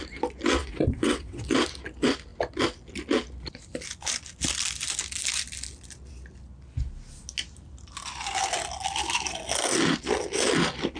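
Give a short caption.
Crunchy snack sticks being bitten and chewed close to the microphone.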